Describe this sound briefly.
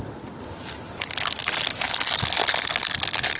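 A bar soap's wrapper crinkling and tearing as it is pulled open by hand.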